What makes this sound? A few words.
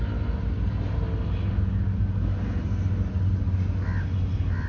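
bird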